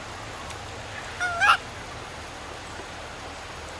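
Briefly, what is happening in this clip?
Baby long-tailed macaque crying: short, high, pitched calls in clusters of two to four.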